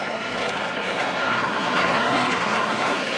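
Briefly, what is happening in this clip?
Steady rushing noise of a speeding truck and a train.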